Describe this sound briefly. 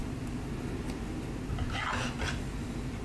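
Scissors snipping a soft plastic trading-card sleeve, and cards being handled in plastic: a few short scraping swishes and light clicks, all quiet.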